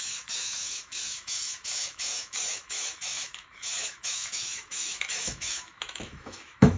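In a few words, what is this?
spray paint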